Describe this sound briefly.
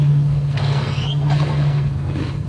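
Steady low hum of a motor running aboard the boat.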